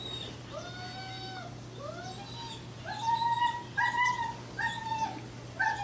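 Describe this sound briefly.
A domestic animal crying: a long series of short whining calls, each rising and falling in pitch.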